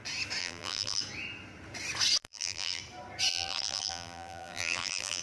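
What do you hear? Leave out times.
Young lovebird chick calling over and over in a rapid run of short, high, rasping chirps, the food-begging calls of a nestling.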